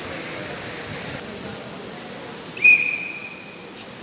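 A single whistle blast, about a second long, near the end: one steady high tone that starts sharply and fades, over the low background noise of the hall. It is the official's signal for the competitor to begin his form.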